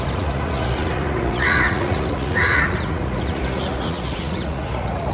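Two harsh bird calls about a second apart, over a steady low background hum.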